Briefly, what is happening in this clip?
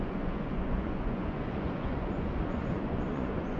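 Steady hiss of distant ocean surf.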